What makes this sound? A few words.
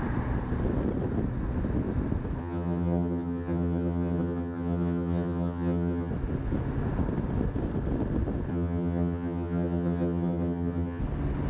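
scooter engine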